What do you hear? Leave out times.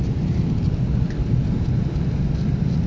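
Steady low rumble of cabin noise inside an Airbus A380 taxiing after landing.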